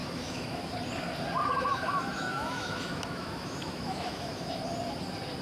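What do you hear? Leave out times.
Birds calling.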